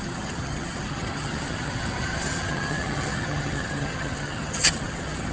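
Steady road-traffic noise with a low rumble, with a faint whine that rises and falls in the middle and one sharp click about four and a half seconds in.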